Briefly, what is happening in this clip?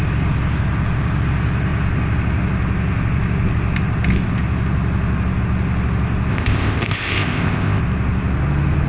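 Ride noise inside a city bus cruising at steady speed: engine drone and tyre and road rumble.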